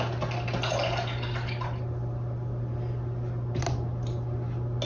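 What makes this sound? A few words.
paintbrush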